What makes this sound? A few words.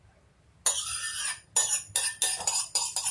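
spoon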